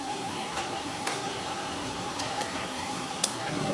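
A few faint, sparse ticks from handling the thread bobbin at a fly-tying vise while thread is wrapped onto the hook, over a steady faint high hum.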